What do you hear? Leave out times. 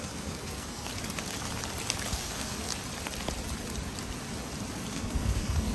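Steady rain falling onto a river's surface and the bankside leaves: an even hiss sprinkled with countless small drop ticks.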